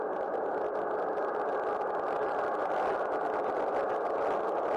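Glasgow Subway train approaching through the tunnel: a loud, steady rumbling roar of wheels on rail that grows gradually louder, with faint rattling clicks becoming more frequent toward the end.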